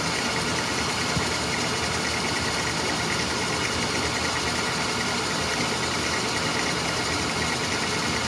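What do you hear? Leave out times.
VHS tape rewinding in a DVD/VCR combo deck.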